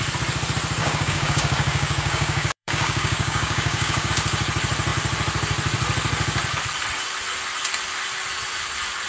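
Freshly reassembled Honda Grand motorcycle's small single-cylinder four-stroke engine running with an even putt of about ten beats a second, then shut off about seven seconds in.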